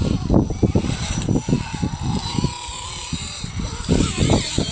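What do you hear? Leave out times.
RC4WD Bully 2 scale rock crawler clambering over rocks: an irregular run of knocks and clatter from its tyres and chassis on stone.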